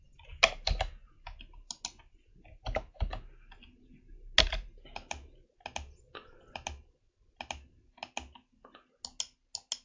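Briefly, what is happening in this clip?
Computer keyboard keys and mouse buttons being pressed.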